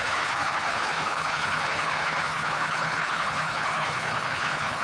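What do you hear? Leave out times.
2011 Suzuki V-Strom 650's 645 cc V-twin engine.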